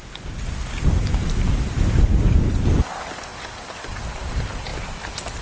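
Wind buffeting the microphone as a low rumble, loudest for about two seconds and then cutting off suddenly, before a weaker gust returns. Pigs grunt faintly near the end.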